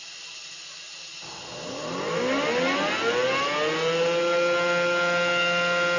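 Car wash machinery: over a steady hiss, an electric motor starts about a second in. Its whine rises in pitch and levels off into a steady drone.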